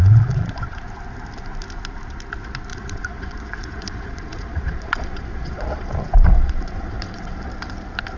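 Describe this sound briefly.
Underwater sound around a diver and his speargun-mounted camera: a constant faint crackle of small clicks, with irregular heavy low thumps and swishes of water moving against the camera.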